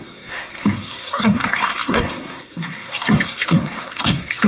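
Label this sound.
liquid stirring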